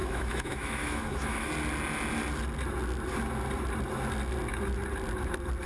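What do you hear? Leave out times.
XY 1100R buggy's engine running hard at race speed, recorded on board, its revs rising and falling continuously as it is driven along a dirt track.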